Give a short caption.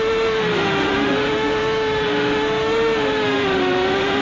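Brushless motors and propellers of a 250-size FPV racing quadcopter, picked up by the onboard camera as a loud, steady buzz. Its pitch dips and climbs back several times as the throttle changes.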